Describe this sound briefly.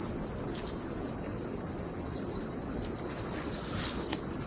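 Dense, steady, high-pitched chorus of summer insects shrilling without a break.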